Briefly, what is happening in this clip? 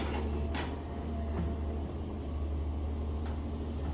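Excavator's diesel engine running steadily as its bucket works in wet soil.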